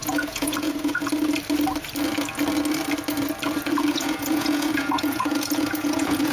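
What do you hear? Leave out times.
Thin stream of tap water trickling into a stainless steel kitchen sink, with a steady hum under it and many small irregular drips and ticks as a Maine Coon cat laps at the stream.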